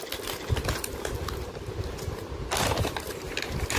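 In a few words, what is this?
plastic wrap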